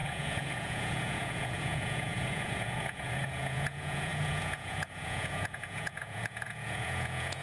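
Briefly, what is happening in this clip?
Street stock race car's engine under racing throttle, heard from inside the cockpit. Its note rises and falls over and over as the driver accelerates and lifts, over a constant rush of noise.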